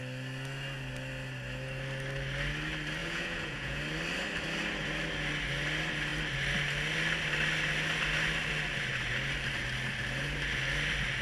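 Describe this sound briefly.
1996 Yamaha Phazer snowmobile's two-stroke engine running under way.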